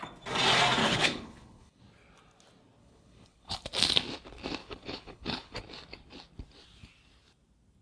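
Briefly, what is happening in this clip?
Kitchen handling sounds: rustling and scraping as a parchment-lined baking tray of garlic bread goes into an oven. Several separate handling noises come before it, and a run of short crisp crunches follows.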